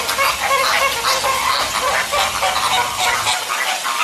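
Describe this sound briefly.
A flock of American flamingos calling.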